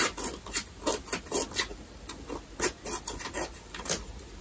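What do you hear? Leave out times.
Scissors trimming excess paper along the edge of a notebook cover.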